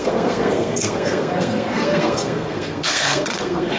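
Indistinct background voices with a few light clicks, and a short loud burst of hiss about three seconds in.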